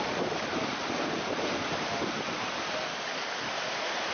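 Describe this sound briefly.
Loud, steady rushing of floodwater from a burst water main, pouring across a street and through yards.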